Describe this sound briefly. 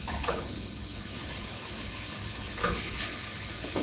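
Food sizzling in a frying pan on a gas stove: a steady, faint frying hiss, with a few brief faint sounds over it.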